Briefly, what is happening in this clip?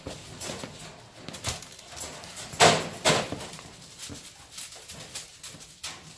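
Irregular light taps, scuffs and rustles of two Havana Brown kittens pouncing on and batting a feather wand toy on a fabric couch.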